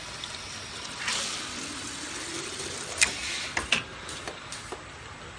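Automatic piston filling machine running while filling plastic bottles with liquid detergent: a steady mechanical noise, a hiss about a second in, then liquid pouring with a tone that rises in pitch. Several sharp clicks from the machine follow in the second half.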